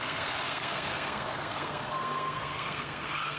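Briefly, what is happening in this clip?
Traxxas Slash 4x4 RC car's brushless electric motor and drivetrain whining as the car accelerates hard.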